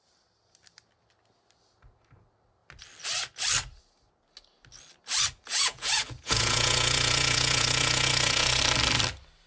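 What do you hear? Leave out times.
Cordless drill-driver sending a screw through a steel hinge into wood. After a few short bursts.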